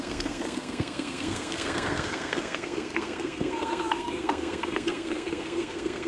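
Light rain falling: a steady hiss with scattered small ticks, over a low steady hum.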